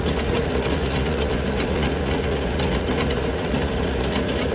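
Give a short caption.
Metal lathe running steadily while a boring bar cuts the bolt-nose counterbore into the threaded tenon of a Remington 700 barrel.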